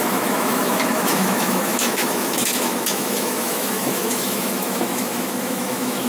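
Honeybees humming steadily at an opened hive, with a short run of light clicks and knocks in the first half.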